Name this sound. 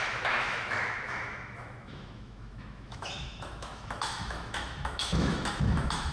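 table tennis ball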